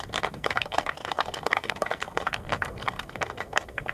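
A small group of people applauding, dense quick hand claps that die away near the end.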